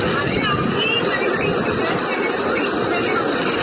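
A faint voice from a phone's speaker on a video call, heard briefly in the first second or so, over a steady rushing noise.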